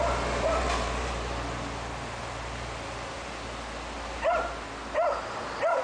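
German Shepherd puppy yapping: a few soft yaps at the start, then three loud, short, high yaps about two-thirds of a second apart near the end.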